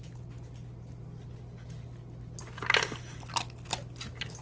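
Australian cattle dog crunching dry kibble from a plastic slow-feeder bowl: quiet at first, then a burst of crunching and clicks about two and a half seconds in, with a few more scattered clicks after.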